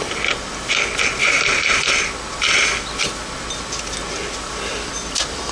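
Light, irregular metal clicks and taps as the stop-motion washer and clamp nut are fitted by hand onto a Singer 301A sewing machine's hand wheel, with one sharper click near the end.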